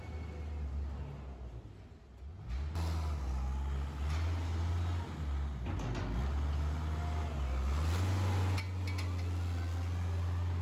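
Weidemann compact loader's diesel engine running as the machine drives along a barn feed alley, louder from about three seconds in, with a faint whine rising in pitch over the last few seconds.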